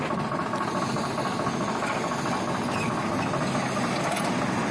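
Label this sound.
tractor engine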